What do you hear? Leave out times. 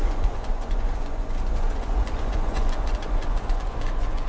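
Engine and road noise inside a motorhome's cab while driving: a loud, steady low rumble of tyres and engine.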